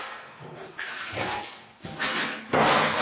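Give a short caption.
Hand float being rubbed in repeated scraping strokes over a wall coated with fine finishing plaster.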